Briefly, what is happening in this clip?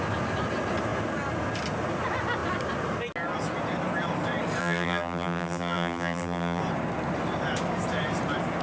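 Indistinct speech over the cabin public-address system above the steady drone of a Boeing 737-800 cabin in flight.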